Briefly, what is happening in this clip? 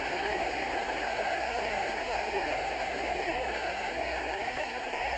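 Football stadium crowd cheering a home goal.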